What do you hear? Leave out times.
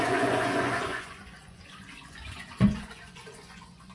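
Toilet flushing.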